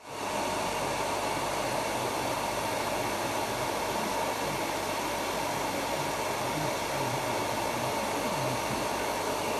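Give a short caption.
Domestic hairdryer lying on the floor, running steadily on its cool setting: an even rush of air with a faint whine from the motor.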